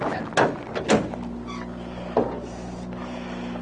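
Bonnet of a 1970 Ford Mustang being unlatched and lifted: two sharp metal clicks of the latch about half a second apart, soon after the start, then a faint steady hum.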